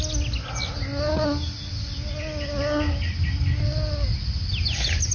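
Outdoor ambience with a low wind rumble on the microphone, three drawn-out pitched calls from something distant in the first four seconds, and quick falling bird chirps near the end.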